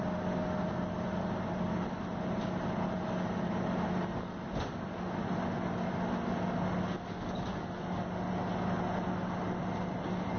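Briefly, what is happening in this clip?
Scania single-deck bus under way, heard from the rear saloon: a steady engine drone with road and body noise.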